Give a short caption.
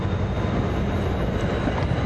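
A New Jersey Transit push-pull passenger train's coaches rolling close past, with a steady low drone and a slowly rising high whine.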